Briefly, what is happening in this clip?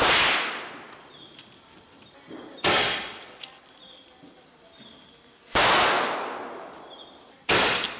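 Firecrackers going off one after another: about twenty sharp bangs at irregular intervals, some in quick runs of two to four, each fading away in a long echo.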